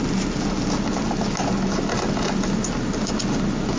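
Screwdriver turning out a small screw beside the input jack on the back panel of an Alesis M1 Active Mk2 studio monitor: scattered light clicks and ticks over a faint steady hum.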